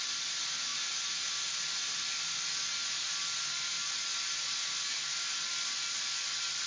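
LEGO Technic 42055 bucket wheel excavator crawling very slowly on its tracks under Power Functions motor drive: a steady mechanical running sound of motor, gearing and tracks.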